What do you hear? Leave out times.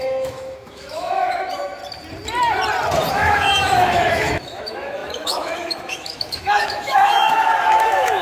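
Volleyball rally in a reverberant gym: players' raised voices calling out, mixed with the thumps of the ball being struck and bouncing.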